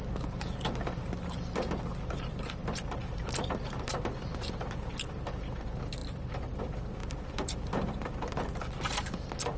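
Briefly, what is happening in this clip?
Close-up eating of a breaded fried chicken strip: chewing with scattered sharp crunches, over the steady low hum of a car.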